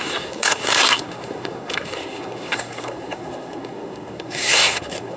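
Kizlyar Kalibr dagger's blade slicing through sheets of paper, giving short papery rasps about a second in and again near the end. This is an edge-retention check after rope cutting, and parts of the edge are starting to snag in the paper.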